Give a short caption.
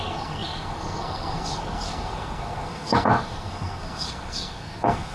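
Small birds chirping over and over in the background, short high calls with a few falling notes.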